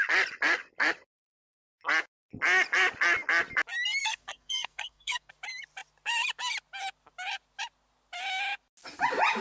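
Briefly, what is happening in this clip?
Ducks quacking in quick runs of short calls, stopping and starting throughout.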